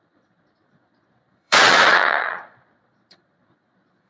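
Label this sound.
pistol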